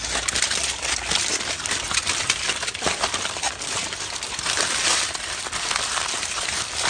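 Aluminium foil crinkling and crackling as hands fold and crumple it shut around a fish, a continuous run of small crackles.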